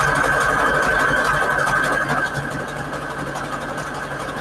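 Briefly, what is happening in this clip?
Brother electric sewing machine running steadily as it stitches a decorative border through a fabric-covered paper index card.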